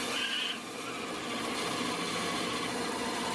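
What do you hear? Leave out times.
Bench bandsaw running steadily, its blade cutting small pieces of wood.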